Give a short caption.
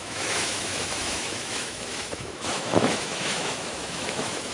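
Dry dead leaves rustling and crackling as armfuls are carried and dumped onto a stick-frame debris hut, with footsteps in the leaf litter.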